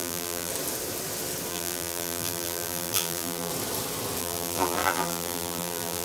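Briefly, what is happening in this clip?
Chopped leeks sizzling steadily in margarine in a frying pan.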